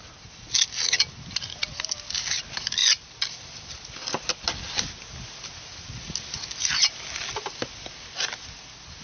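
Trowel scraping and packing a stiff, not-wet Portland-cement-and-sand mix into a cut in a concrete sidewalk, in short irregular gritty strokes. A steady low rumble runs underneath.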